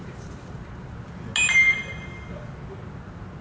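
A single bright ding about one and a half seconds in, ringing out briefly over faint room tone.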